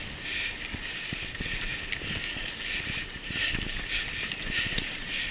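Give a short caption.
Mountain bike being ridden along a leaf-strewn dirt singletrack.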